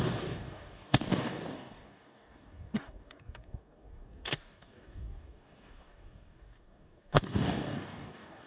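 Shotgun blasts during a duck hunt: two loud shots a little over a second apart right at the start, then a third about six seconds later, each with a long rolling echo. Fainter sharp cracks come in between.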